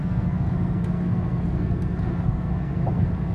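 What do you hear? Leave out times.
Steady road and engine drone heard from inside a car's cabin while it cruises on a highway, deep and unchanging throughout.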